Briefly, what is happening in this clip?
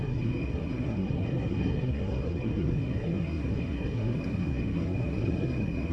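Cabin noise inside an Air India Boeing 787 Dreamliner on its approach: a steady, loud low rush of engines and airflow, with a thin steady high whine over it.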